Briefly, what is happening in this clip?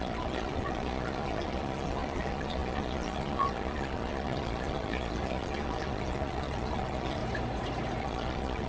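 Fish aquarium water trickling steadily, with scattered small drip-like plinks over a low steady hum.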